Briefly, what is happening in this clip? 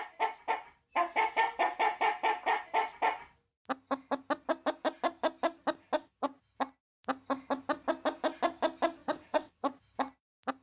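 Hens clucking in fast runs of short repeated notes, in several spliced clips cut off abruptly by silent gaps.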